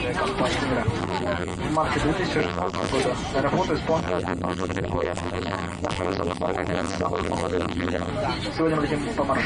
Boarding passengers on the plane in Hong Kong Airport
Aeroflot aircraft cabin interior, Hong Kong International Airport, boarding passengers. Route HKG-SVO, Boeing 777-300ER. October 2016.
ZOOM H2n MS mode
airliner, cabin, hong-kong, interior